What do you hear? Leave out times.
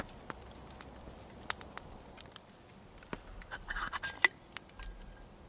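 Scattered light clicks and taps.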